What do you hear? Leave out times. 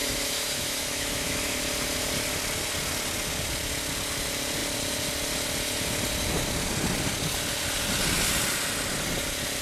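Kawasaki Ninja motorcycle with an Akrapovic slip-on exhaust running on the move.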